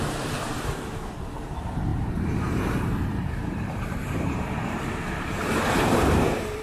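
Surf washing up on a sandy beach, with one wave breaking loudly about six seconds in. Wind buffets the microphone.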